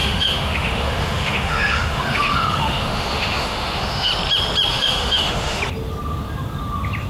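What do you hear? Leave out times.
Sacred kingfisher calling.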